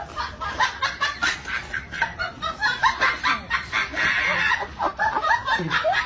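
Rapid, high-pitched snickering laughter, a quick string of short bursts that breaks off suddenly near the end.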